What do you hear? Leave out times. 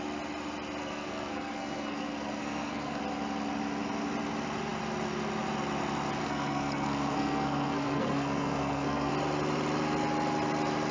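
Mercedes-Benz MBE900 6.4-litre inline-six diesel of a 2004 Freightliner FL80 truck running steadily at idle, with a steady whine over the engine note.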